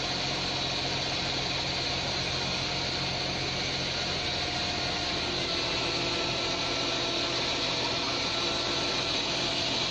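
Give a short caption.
Vehicle engine idling steadily.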